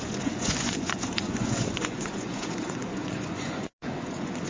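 Restaurant dining-room background noise: a steady hiss with scattered light clicks and clinks. The sound cuts out for an instant near the end.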